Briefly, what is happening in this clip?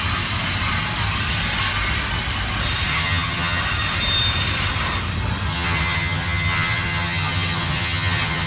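Double-stack intermodal well cars of a slow-moving CSX freight train rolling past: a steady rumble of wheels on rail, with high-pitched wheel squeal coming and going.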